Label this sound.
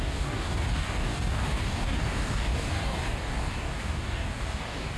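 wind and waves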